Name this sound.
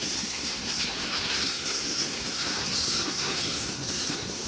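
water hose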